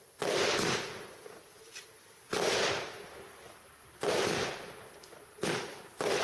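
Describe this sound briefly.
Aerial fireworks bursting in the sky.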